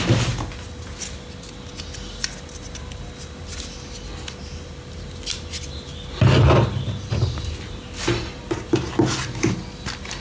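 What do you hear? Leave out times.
Unboxing sounds of a MacBook Air's packaging: the white cardboard box and its inner parts and paper pack sliding and rubbing, and the laptop's protective plastic film rustling. Several knocks come as the laptop and box pieces are set down.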